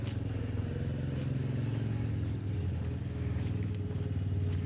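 A motor vehicle's engine running steadily, a low pulsing hum.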